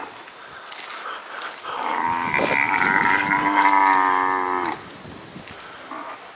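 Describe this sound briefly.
Cape buffalo bellowing in distress as lions attack it.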